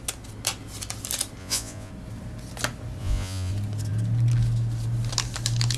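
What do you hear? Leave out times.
Scattered soft clicks and taps of trading cards and packs being handled on a tabletop.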